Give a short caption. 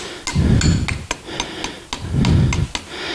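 Hammer tapping repeatedly on a steel socket to drive a new oil seal into a mower blade spindle housing.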